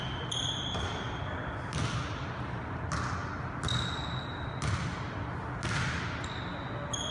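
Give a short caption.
Basketball bouncing on a hardwood gym floor.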